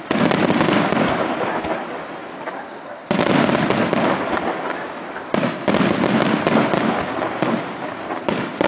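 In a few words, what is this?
fireworks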